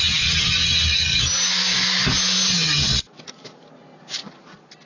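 Electric angle grinder running against a steel plate: a steady hissing grind over the motor's hum. About three seconds in it stops abruptly, leaving a few faint light taps.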